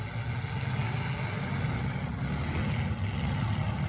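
Engines of several demolition derby cars running hard together, a steady, loud mix of engine noise that grows a little louder near the end.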